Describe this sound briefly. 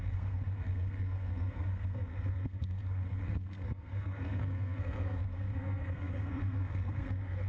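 Wind buffeting a racing cyclist's action camera microphone at about 26–28 mph: a loud, steady low rumble.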